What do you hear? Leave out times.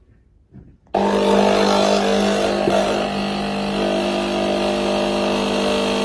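Nespresso Inissia capsule machine's vibratory pump running as it brews an espresso.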